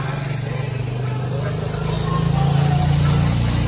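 A motor vehicle's engine running with a steady low hum, growing louder about two seconds in.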